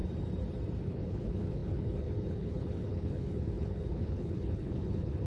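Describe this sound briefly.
Steady, loud roar of a jet airliner in flight, heard inside the cabin from a seat over the wing: engine and airflow noise, deep and unchanging, with a faint thin whine above it.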